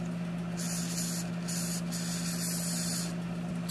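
Aerosol spray lubricant hissing through an extension straw in four short bursts, the last starting near the end, over a steady low hum.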